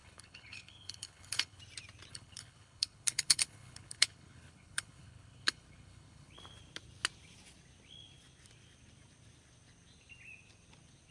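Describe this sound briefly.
A folding camp chair's aluminium frame being assembled.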